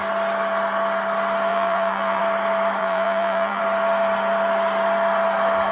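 Hot-air popcorn machine running: its fan and heater blowing a steady whir with a constant low hum and a higher steady tone, as the kernels are tumbled in the hot air.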